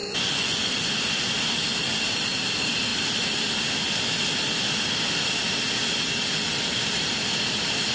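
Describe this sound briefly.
F-15E Strike Eagle's twin jet engines running on the ground: a steady jet noise with several high-pitched whining tones.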